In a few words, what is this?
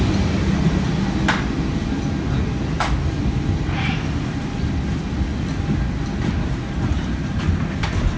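train station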